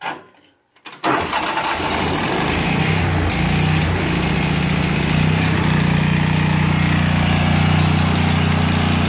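Lincoln Ranger 10000 engine-driven welder starting: the engine catches suddenly about half a second in, runs rough briefly, then settles into a steady run.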